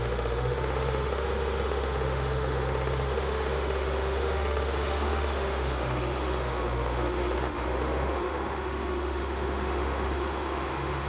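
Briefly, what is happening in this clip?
Belarus tractor's diesel engine running steadily and labouring as it pulls a heavily loaded sugarcane trolley, with black smoke from the exhaust showing it is under heavy load.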